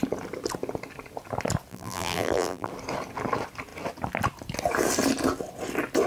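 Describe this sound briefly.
Close-miked ASMR eating sounds: a person biting and chewing watermelon and konjac jelly. The bites and chews come in irregular bursts.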